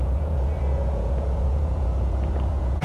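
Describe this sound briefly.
A steady low rumble with faint voices over it.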